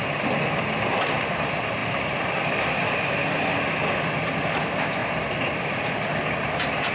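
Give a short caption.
Diesel engine of a log-grapple excavator running steadily under load, with scattered wooden knocks and clunks as the grapple handles pulpwood logs.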